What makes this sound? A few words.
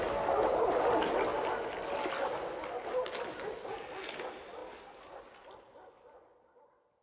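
dog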